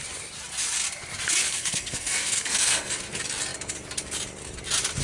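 Wrestlers moving about on a trampoline mat: scuffling and rustling with scattered small clicks and soft knocks.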